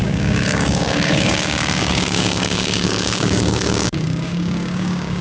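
Engines of two vintage hot rods running hard as the cars race past on the sand, swelling to a peak about one and a half seconds in. The sound cuts off suddenly about three and a half seconds in, and a steadier, quieter engine note takes over.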